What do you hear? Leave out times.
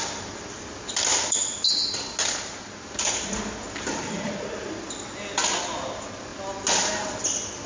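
Badminton rally.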